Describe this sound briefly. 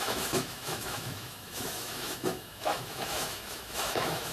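Rustling of a cotton fabric body and white fibre toy stuffing, handled and pressed in by hands, with a series of short scuffs and soft knocks.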